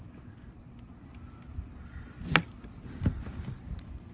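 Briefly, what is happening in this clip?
Scattered clicks and light knocks as the point of a spade drill bit is pressed and shifted against a plastic body panel to dent the hole positions; the drill is not running.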